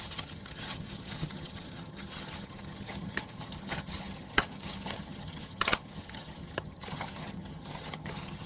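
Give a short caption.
Plastic bubble wrap being squeezed and popped by hand: irregular sharp pops, often several in quick succession, amid the crinkling of the plastic sheet, over a steady low hum.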